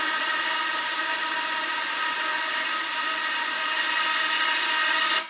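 Can of compressed-air duster spraying cold air: a loud, steady hiss with a whistling ring to it, cut off suddenly about five seconds in, followed by a few faint knocks.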